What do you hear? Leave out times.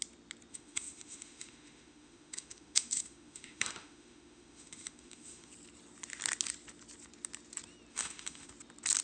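Scissors cutting open the shiny foil wrapper of a Pokémon booster pack: crinkling and tearing in scattered bursts with sharp snips.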